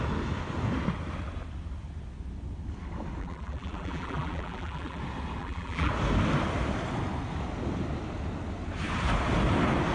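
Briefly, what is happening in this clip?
Sea waves surging and washing over rocks in three swells.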